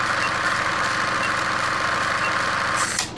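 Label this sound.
hiss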